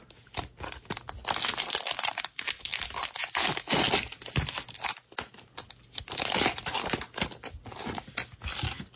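A Pokémon trading-card booster pack torn open by hand, the wrapper tearing and crinkling in several short bursts.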